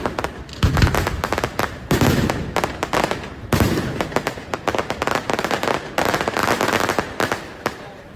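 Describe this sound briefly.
Daytime fireworks display.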